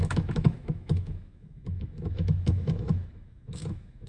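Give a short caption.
Irregular light clicking and rattling of small metal parts as a knob nut is screwed down a Hurst short-throw shifter stick by hand.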